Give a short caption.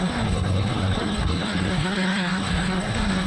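Quadcopter motors and propellers whirring steadily, heard close up from the drone's own onboard camera.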